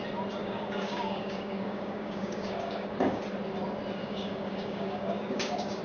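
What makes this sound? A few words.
darts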